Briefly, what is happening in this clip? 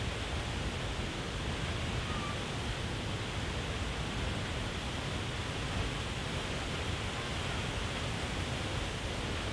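Waterfall: a tall column of water falling over a rock ledge, a steady, unbroken rush.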